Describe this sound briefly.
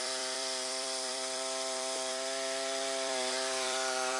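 Allis-Chalmers 410 garden tractor engine running steadily under load while driving a rear-mounted rototiller through soil. Its pitch shifts slightly a few times as the load changes.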